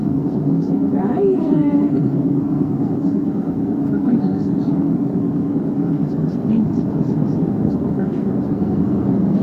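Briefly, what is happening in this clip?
Steady engine and road drone of a moving car, heard from inside the cabin, with a low hum throughout.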